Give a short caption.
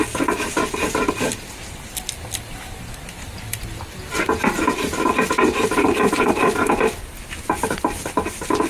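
Stone mano rubbed back and forth on a metate, grinding cooked chayote root into a thick paste: several runs of quick scraping strokes with short pauses between them.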